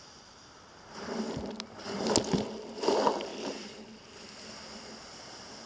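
Surf washing in among rounded beach cobbles close by: a noisy surge that swells for about three seconds, with a few sharp clacks of stones, over a steady background hiss of the sea.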